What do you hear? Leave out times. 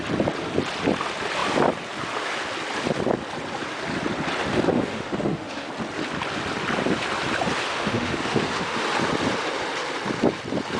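Water rushing and splashing past the hull of a fast-moving sailboat, with wind buffeting the microphone in irregular gusts.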